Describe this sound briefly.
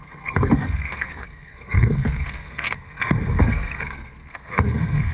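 C1 sprint canoe paddled hard, heard from a camera on the bow: water rushing along the hull.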